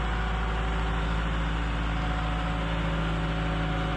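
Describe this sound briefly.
The 120 excavator's diesel engine running at a steady speed, with no revving.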